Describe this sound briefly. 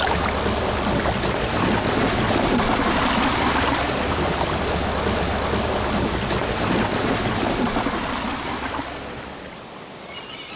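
Outboard motor of a small skiff running steadily as it motors away across the harbor, a low hum under a steady rush of noise.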